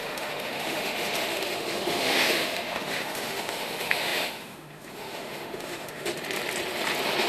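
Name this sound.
ball bearings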